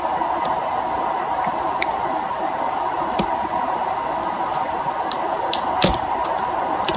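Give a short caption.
Light, irregular metallic clicks and ticks of a diamond lock pick and tension wrench working the pin stack of a brass euro profile cylinder.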